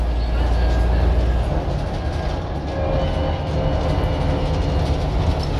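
Scania N94UD OmniDekka double-decker bus under way, heard from the upper deck: steady diesel engine drone with road noise. The deepest part of the drone eases about two seconds in, and a faint whine rises slightly in pitch later on.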